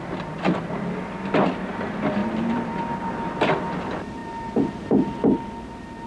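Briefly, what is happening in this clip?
Manual wheelchair rolling up a wooden ramp.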